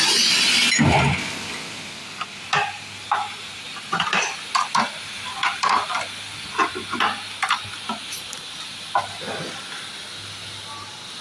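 A hiss that fades away over the first second or so, then irregular light clicks and taps of thin clear plastic blister trays being picked up and handled.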